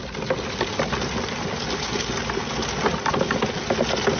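Gardena push leaf collector rolling over lawn, its wheel-driven brush roller sweeping wet leaves into the bag with a steady whirring rustle. From about three seconds in, a run of sharp clicks and knocks as horse chestnuts and their hulls are flung into the bag.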